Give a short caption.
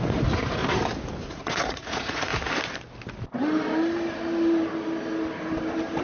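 Irregular rustling and scraping as mouse-nest litter and debris are pulled out by hand.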